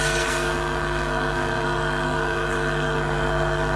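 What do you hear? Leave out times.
The woofer of a Paradigm Atom bookshelf speaker, driven by a test tone from an oscillator, makes a steady low hum with its cone moving about a quarter of an inch. This keeps the cone centered while the glue on its new foam surround sets.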